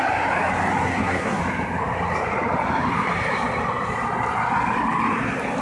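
Road traffic passing, a steady rush of tyres and engines that swells slightly about four and a half seconds in as a vehicle goes by.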